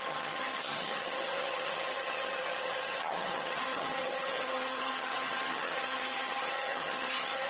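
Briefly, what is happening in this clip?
The 60-tool chain magazine of a Daewoo ACE-H100 horizontal machining center running. It makes a steady mechanical whine.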